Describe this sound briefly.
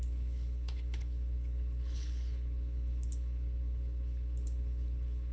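Computer mouse clicking, a handful of separate single clicks spread out with pauses, over a steady low electrical hum.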